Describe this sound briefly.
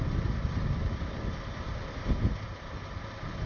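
Mack CF fire engine idling with a steady low hum.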